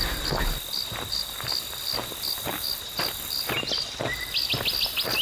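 Footsteps crunching along a gravel trail, over steady insect chirping: a continuous high trill with pulses about three times a second. Near the end a quick run of rising high chirps joins in.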